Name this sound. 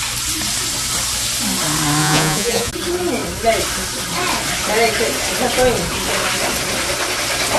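voice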